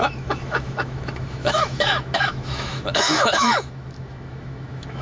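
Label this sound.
human voice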